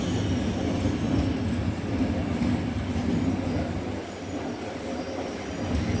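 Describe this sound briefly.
Locomotive-hauled passenger train rolling past on the station tracks: a heavy, steady rumble of the locomotive and coaches on the rails.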